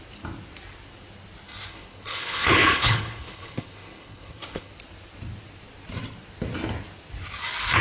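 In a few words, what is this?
knife cutting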